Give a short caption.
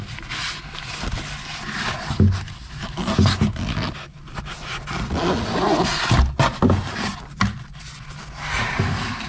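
Hands handling a fabric-covered headset carry case in a cardboard box: irregular scraping and rubbing of cloth against cardboard, with a few sharp knocks.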